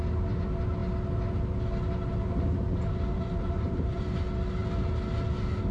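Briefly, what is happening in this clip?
Train running along the track at a steady speed: a continuous loud rumble with a few steady hum tones at fixed pitch that hardly change.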